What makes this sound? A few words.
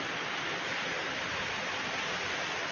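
waterfall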